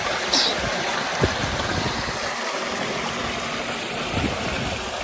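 Water gushing steadily from a tubewell's outlet pipe into a concrete tank, with a brief splash near the start.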